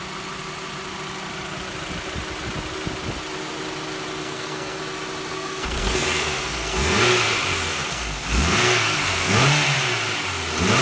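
Honda H22A 2.2-litre DOHC VTEC inline-four idling steadily and quietly, then from about five and a half seconds in revved repeatedly in short blips, the pitch rising and falling with each one.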